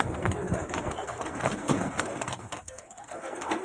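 A loft full of domestic pigeons: many birds cooing at once, with irregular flutters and claps of wings as birds flap on the perches.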